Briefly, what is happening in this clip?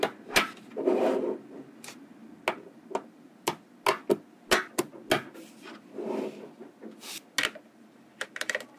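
Small magnetic metal balls clicking sharply as they snap together, in many separate clicks.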